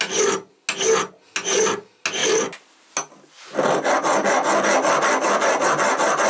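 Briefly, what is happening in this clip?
Hand files rasping on the metal burner head of an old blowtorch.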